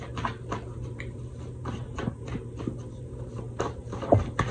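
A deck of index cards being shuffled by hand: a run of soft, irregular card clicks and flicks, with a sharper snap about four seconds in.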